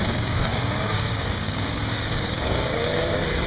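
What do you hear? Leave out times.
Demolition derby pickup trucks' engines running and revving in a mud arena, the pitch rising and falling as they manoeuvre and ram.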